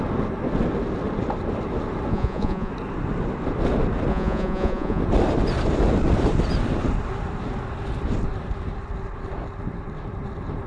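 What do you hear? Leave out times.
Steady rushing noise of wind and tyres picked up by a handlebar-mounted action camera on a moving road bike, with motor traffic on the road.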